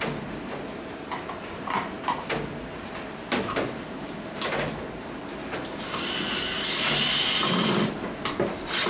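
Electric fan parts being handled during reassembly: scattered light clicks and knocks, then a hiss of about two seconds, with a loud clatter near the end.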